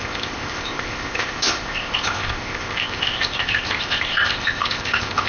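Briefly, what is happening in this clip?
Eggplant slices deep-frying in hot oil, with a steady sizzle and crackling.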